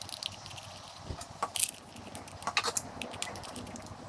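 A few light metallic clicks and clinks as a small round cam-end cover is fitted onto a Yamaha XS650's cylinder head and its screws are turned in with a screwdriver.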